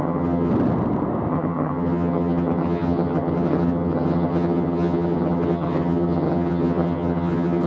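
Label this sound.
jet engine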